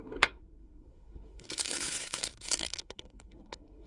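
Thin plastic snack bag crinkling as a hand handles it, with a few light clicks and taps before and after.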